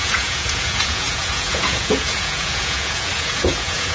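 Tomato and red onion wedges sizzling in hot oil in a nonstick pan, a steady hiss with scattered crackles and one sharper pop about three and a half seconds in.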